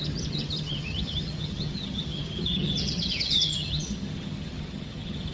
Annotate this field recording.
Birds calling close and from a distance. Zoom H2N